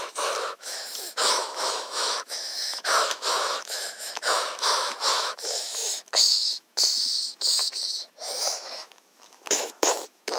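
A young person's voice making breathy fighting noises for toy animals, in quick short bursts about two or three a second.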